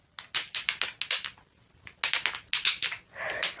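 Wooden Jacob's ladder toy, flat blocks joined by ribbons, flipping down the chain. It makes a quick run of light wooden clacks about half a second in and a second run about two seconds in.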